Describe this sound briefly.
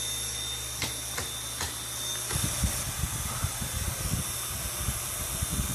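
Caframo Tiny Tornado battery-powered personal fan running with a faint, steady motor hum and whir.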